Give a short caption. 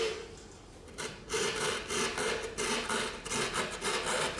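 Zetsaw Drywall S-90 Japanese handsaw cutting gypsum drywall with short, rapid back-and-forth strokes. A few separate strokes as the blade bites in give way to a fast, steady rasp.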